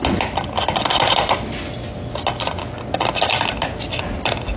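Metal spoon scraping and tapping against a paper plate and a soft pretzel as a white spread is smeared on: a string of irregular clicks and short scrapes.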